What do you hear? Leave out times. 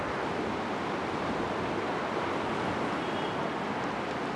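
Steady rushing of sea water and wind, with no distinct events.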